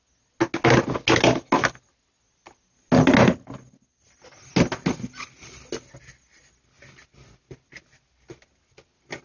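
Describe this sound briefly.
Plastic toy food and toy kitchen pieces being handled, with irregular clicks, knocks and scrapes on a hard tabletop in bursts with short pauses. There are short ripping sounds as the cut-apart toy food is pulled apart at its hook-and-loop joins.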